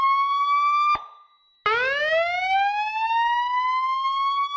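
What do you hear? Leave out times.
Federal Signal 300GCX SelectTone speaker/siren sounding a whoop evacuation tone while the fire alarm panel is in alarm from a pulled pull station.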